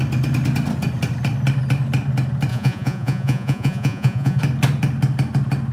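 Yamaha underbone motorcycle's engine idling steadily, a low hum with a fast, even ticking over it.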